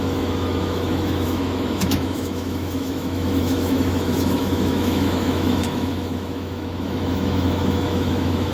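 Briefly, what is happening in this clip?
Victory Sweepers Mark III sweeper truck running steadily while driving and sweeping, heard from inside the cab.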